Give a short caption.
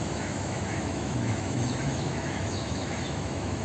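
Outdoor ambience: a steady low rumble and hiss with a few faint, scattered bird chirps.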